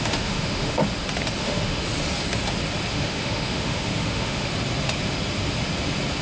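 Steady low rumble and hiss of the Airbus A380 cabin while the airliner taxis, made up of engine and air-conditioning noise. A single short knock sounds once, a little under a second in.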